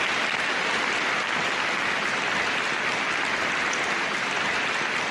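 A large audience applauding steadily, the sound of many hands clapping at once.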